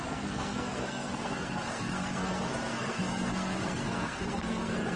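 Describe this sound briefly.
Motorcycle engine running at road speed under a steady rush of wind on the microphone.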